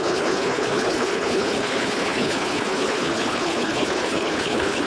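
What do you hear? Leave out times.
G-scale model train running along its track, a steady hum of its motor and rolling wheels.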